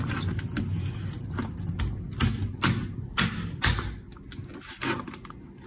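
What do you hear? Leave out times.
Kitchen tap running into a stainless-steel sink while crabs are washed, with a few sharp clicks of shell being handled.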